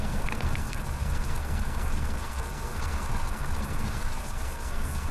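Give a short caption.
Kenworth truck's diesel engine droning steadily at cruise, heard inside the cab with road noise.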